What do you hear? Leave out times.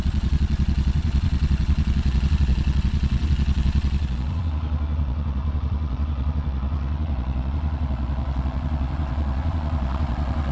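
Small dogs, the owner's Yorkshire terriers, yapping rapidly many times over the steady idle of a Yamaha Wolverine RMAX's parallel-twin engine.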